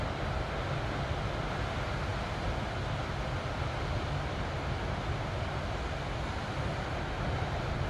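Steady rush of large breaking ocean waves with wind noise on the microphone, cutting off suddenly near the end.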